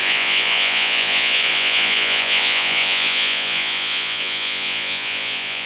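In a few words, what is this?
rain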